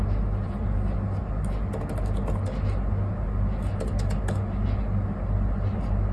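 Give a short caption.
Scattered light clicks and taps, irregular and sometimes in quick runs, over a steady low hum.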